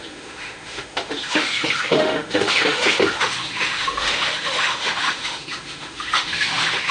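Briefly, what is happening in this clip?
A wok being washed at a sink: running water and scrubbing, with the metal pan clattering against the sink and a couple of louder knocks late on.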